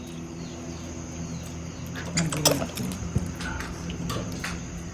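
Spider monkeys squabbling over food: a cluster of short squeaks and chirps with scuffling, starting a little over two seconds in.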